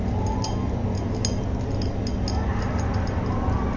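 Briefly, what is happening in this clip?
Pop Rocks popping candy crackling in a mouth: a scatter of small, sharp, irregular pops and clicks, like tiny firecrackers.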